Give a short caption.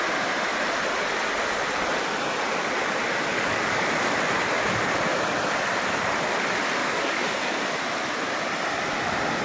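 Sea waves washing onto a sandy beach.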